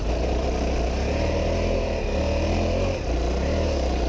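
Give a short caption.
Dirt bike's single-cylinder four-stroke engine running under varying throttle, its pitch rising and falling.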